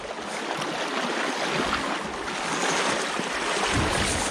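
Water of a shallow stream rushing and splashing around a wading angler's legs, a steady hiss, with a few low rumbles near the end, the strongest about four seconds in.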